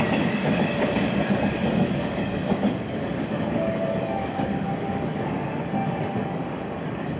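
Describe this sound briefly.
A train hauled by an EF210 electric locomotive rolling along the track, with wheels clacking over rail joints.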